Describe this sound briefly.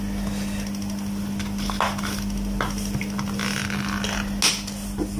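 A phone's back cover being prised off by hand: a few sharp snaps as its clips let go.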